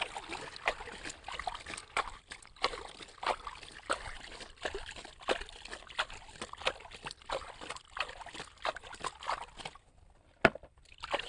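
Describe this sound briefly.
Water sloshing, trickling and splashing as a toy truck is washed by hand, in a busy, irregular run of small splashes.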